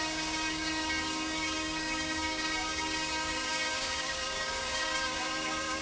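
Battery-powered RC scale UH-60 Black Hawk helicopter (YXZNRC F09-S, 425 mm rotor) hovering: a steady high-pitched whine of its electric motor and rotors, unchanging in pitch.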